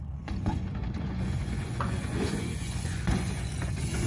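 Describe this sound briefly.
Mountain bike riding over dirt jumps: tyres rolling and scrubbing on packed dirt, the rear hub's freewheel ticking as the rider coasts, and a few scattered knocks from the bike landing and rattling.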